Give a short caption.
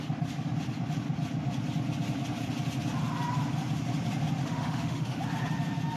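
Fast, steady pounding of Aztec dance drums, dense and loud.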